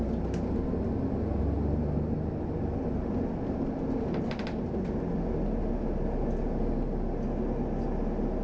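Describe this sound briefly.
Double-decker bus running along a street, heard from its upper deck: a steady low engine and road rumble.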